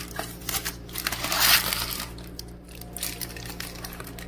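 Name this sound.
aluminium foil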